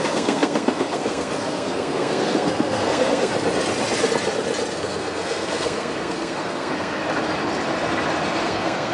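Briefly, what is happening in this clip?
Double-stack intermodal train's loaded well cars rolling past close by, steel wheels clattering steadily over the rail joints.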